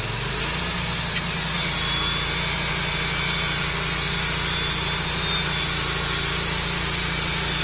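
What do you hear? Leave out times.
Kohler gas engine of a Wood-Mizer LT15 portable band sawmill running steadily while the band blade saws through a pine log.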